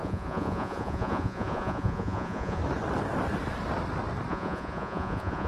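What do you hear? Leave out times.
Wind rushing and buffeting over the microphone of a camera riding on a moving fixed-gear bicycle.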